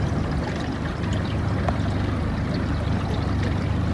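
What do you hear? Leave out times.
Water trickling and lapping against a small boat's hull as it moves across calm water, over a steady low hum.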